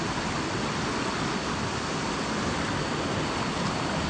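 Stream water rushing, a steady, even noise.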